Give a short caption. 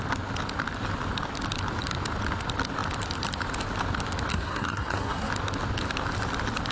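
A motorcycle being ridden in the rain: a steady, loud rush of wind and engine on a mounted camera's microphone, with constant crackling.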